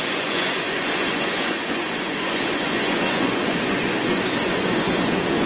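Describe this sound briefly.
Freight train's covered hopper cars rolling past close by: a steady rumble of steel wheels on the rails, with high-pitched wheel squeal that comes and goes and occasional clicks from the wheels.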